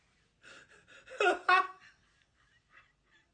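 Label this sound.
laughter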